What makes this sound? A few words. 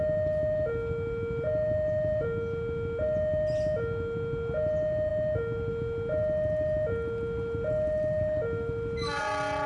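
crossing siren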